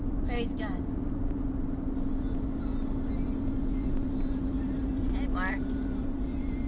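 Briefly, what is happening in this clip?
Steady road and engine noise inside a moving car's cabin: a loud, constant low rumble with an even hum.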